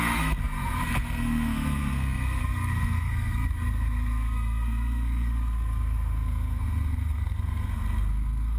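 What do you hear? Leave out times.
Yamaha TDM900's parallel-twin engine accelerating and easing off through a series of bends, its pitch rising and falling again and again, with a few brief dips where the throttle closes, under steady wind rush.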